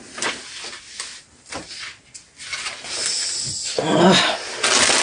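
Small plastic bags of diamond-painting drills being rummaged through and sorted. There are faint clicks at first, then louder rustling and rattling in the last second and a half.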